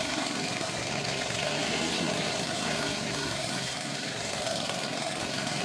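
Small fishing boat's engine running steadily under way, with a hiss of wind and water over it.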